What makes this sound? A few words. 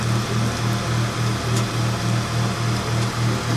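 motor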